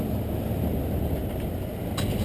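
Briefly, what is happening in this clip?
Off-road motorcycle engine running steadily at low trail speed, with rumble from the bike moving over the dirt track.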